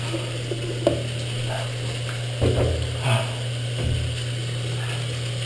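Tap water running from a faucet into a bathroom sink while hands are rubbed and rinsed under it, over a steady low hum, with a few brief knocks about one and two and a half seconds in.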